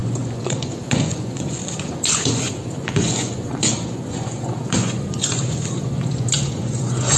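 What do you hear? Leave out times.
Close-up eating sounds: a person biting and chewing food.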